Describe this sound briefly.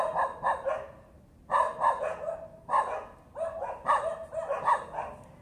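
Dog barking incessantly in quick runs of several barks at a time, with only brief pauses: the needless nuisance barking (mudaboe) that neighbours complain of.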